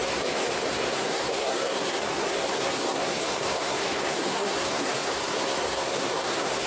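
Pool waterfall pouring over rocks into the water: a steady rush of falling, splashing water, with faint voices under it.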